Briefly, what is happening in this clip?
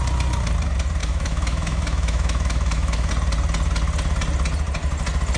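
1973 VW Super Beetle's air-cooled flat-four engine idling steadily with its belt-driven air-conditioning compressor running.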